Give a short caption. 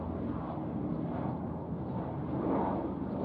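A military transport plane's propeller engines droning at a distance.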